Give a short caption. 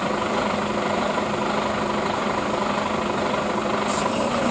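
Mercedes-Benz Arocs heavy truck's diesel engine running at a steady idle as it creeps forward.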